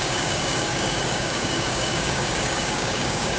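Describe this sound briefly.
CNC milling machine drilling into threaded metal parts with a twist drill: a steady spindle whine under a constant hiss of the air-mist coolant spray.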